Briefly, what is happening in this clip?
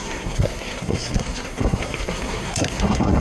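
Mountain bike rattling and knocking as it is ridden fast over a rough dirt trail, with the rumble of tyres on dirt.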